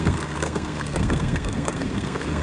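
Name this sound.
diesel engine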